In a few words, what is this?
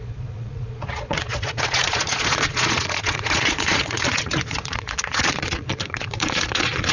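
plastic bag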